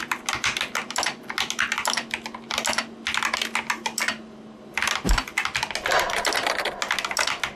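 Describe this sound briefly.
Fast, continuous typing on a GK61 60% mechanical keyboard with lubed Gateron optical switches: a dense stream of key clacks with a brief pause.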